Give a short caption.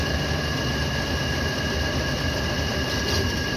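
A machine motor running steadily: a low hum under an even hiss, with two steady high whines.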